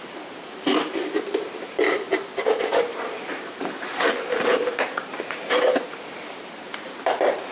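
Kitchen shears snipping through the top of a red bell pepper around the stem: a handful of short, separate cuts and crunches, irregularly spaced with quiet pauses between them.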